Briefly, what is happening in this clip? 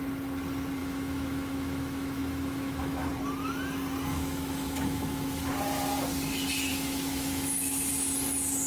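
Okuma LB15 CNC lathe machining a brass part under coolant: a steady machine hum with cutting and coolant noise, and a few short louder bursts of hiss as it works through drilling and turning tools.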